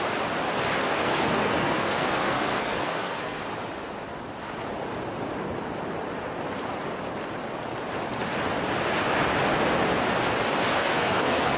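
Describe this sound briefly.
Ocean surf on a beach.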